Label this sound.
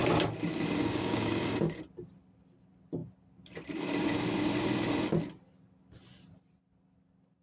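sewing machine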